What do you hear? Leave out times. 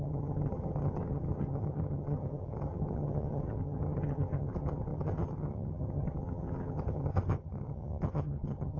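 Wind rushing over a bike-mounted camera's microphone while riding a road bike, with steady tyre rumble on asphalt. Scattered sharp clicks and rattles come from the bike going over road bumps.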